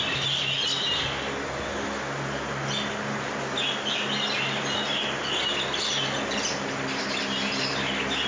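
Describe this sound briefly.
Many caged budgerigars chattering and chirping at once, a continuous overlapping mix of warbles and squawks. A steady low hum runs underneath.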